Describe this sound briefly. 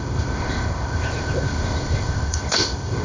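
Clear plastic coin capsules clicking against the table and each other as they are set down and picked up: a few sharp clicks.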